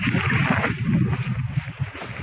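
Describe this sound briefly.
Footsteps pushing through dense undergrowth, with twigs and branches rustling and cracking against clothing in irregular bursts.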